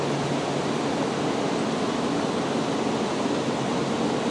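Steady, even rushing noise from a double-deck E4 series MAX Shinkansen standing at the platform, its onboard ventilation and cooling equipment running.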